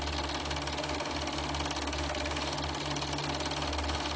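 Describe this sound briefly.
Super-8 film projector running, its motor and film-advance mechanism making a steady mechanical whir and clatter.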